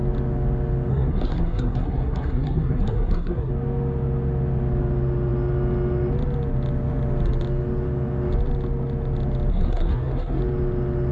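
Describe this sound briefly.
Hitachi ZX48U mini excavator's diesel engine running steadily under working load, with a steady hydraulic whine that sags briefly a few times as the arm and bucket move. Faint clicks and clanks now and then.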